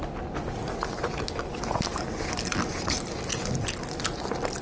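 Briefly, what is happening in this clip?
Close-miked eating sounds: chewing and biting, with many short wet clicks and crunches, over a faint steady hum.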